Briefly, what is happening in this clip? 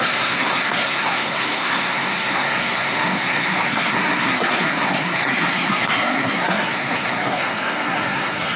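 BR Standard Class 9F steam locomotive 'Black Prince' pulling away.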